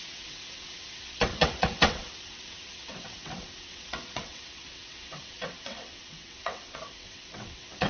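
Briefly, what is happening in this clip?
Calabacitas with onion and chile sizzling in oil in a frying pan, with a spoon scraping and knocking against the pan as they are stirred.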